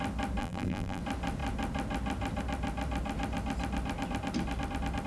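A steel ball bearing bouncing on an amorphous liquid-metal (nickel-titanium-zirconium-beryllium-copper) disc inside a glass tube, making a fast, unbroken run of light clicks that come ever closer together as the bounces get shorter. The bouncing keeps going because the metal's high coefficient of restitution turns very little of each impact into heat. It is heard replayed over a classroom's loudspeakers, with room hum underneath.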